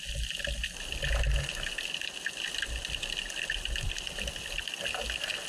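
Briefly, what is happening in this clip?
Underwater ambience heard through a GoPro housing in shallow seawater: a steady hiss peppered with many faint clicks.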